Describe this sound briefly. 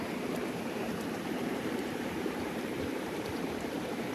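Shallow rocky stream flowing steadily, with a few faint clicks.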